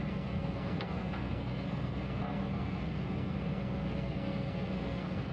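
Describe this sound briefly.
Kobelco hydraulic excavator's diesel engine running steadily during a performance test.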